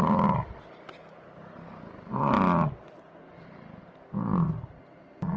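Highland cow mooing: four short moos, the last one the briefest.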